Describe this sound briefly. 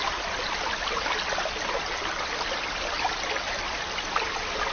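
Shallow water running steadily over pebbles.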